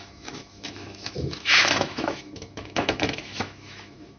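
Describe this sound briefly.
Paper pages of a handmade junk journal being handled and turned.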